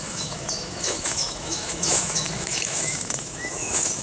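Footsteps through woodland undergrowth, with leaves and twigs rustling as branches brush past, and several sharp twig clicks. A few faint bird chirps sound in the background.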